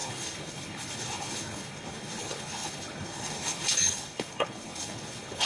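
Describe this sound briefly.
Lime pieces and mint leaves being muddled in a stemmed glass with a pounder: scattered knocks and clinks of the pounder against the glass, about six in all.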